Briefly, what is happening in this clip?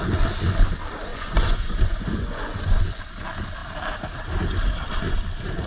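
Snowboard sliding and carving over packed, groomed snow, with wind buffeting the action-camera microphone in uneven swells.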